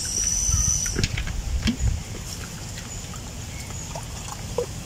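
Hiss of carbonation escaping as the cap of a plastic Coca-Cola bottle is twisted open, lasting about a second, followed by quieter sounds of cola being poured into a glass.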